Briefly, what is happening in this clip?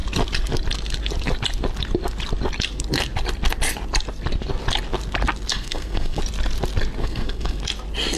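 Close-miked biting and chewing of whole shell-on shrimp in a lemon and chili marinade: repeated irregular crunching and crackling of the shells.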